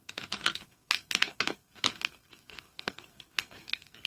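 Irregular quick clicks and rattles of small hard plastic art-set pieces and packaging being handled.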